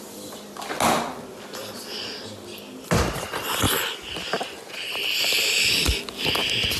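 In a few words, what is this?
phone handling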